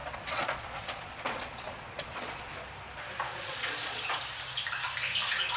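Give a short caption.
A metal spoon clicking and scraping against a stainless steel bowl while tempura batter is mixed.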